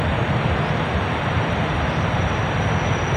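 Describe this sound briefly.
Steady forest ambience: a continuous, even rush of noise with no distinct events.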